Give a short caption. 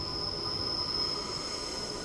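Buenos Aires Subte Line B subway train running, with a low rumble and a thin, steady high-pitched wheel squeal.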